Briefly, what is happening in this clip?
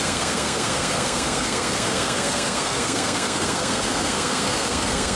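Waterfall pouring into a stream: a steady, unbroken rush of falling water.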